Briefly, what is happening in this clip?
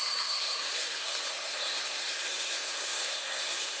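Evolution S355CPSL cold-cut metal chop saw running with a steady high whine while its blade cuts through square steel tubing, with a constant scraping rasp of the cut.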